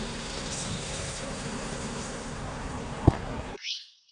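Steady rushing background noise with a single knock a little after three seconds. It cuts off abruptly near the end, with a short rising whoosh as it drops to silence.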